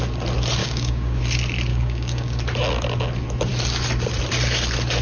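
Rustling and crinkling of the clear plastic wrap around a handbag's sling strap as it is handled and fastened to the bag, with a few small clicks.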